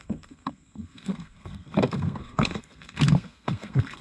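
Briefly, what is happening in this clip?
Water splashing and a run of small knocks and clicks as a bubu fish trap is handled in the swamp.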